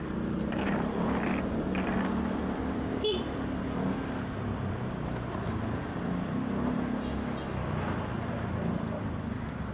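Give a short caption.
Honda Beat 110 FI scooter's small single-cylinder engine running at low speed, its hum swelling and easing with the throttle, over road and wind noise. A few short, sharp sounds cut through.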